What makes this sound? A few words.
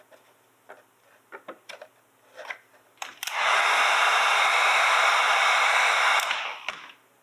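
heat gun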